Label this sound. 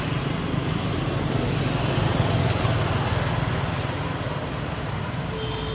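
road traffic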